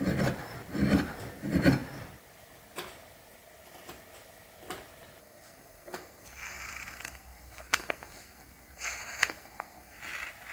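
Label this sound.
woodworking hand tool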